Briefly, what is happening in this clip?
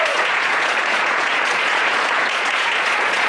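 Audience applauding steadily: dense, even hand clapping.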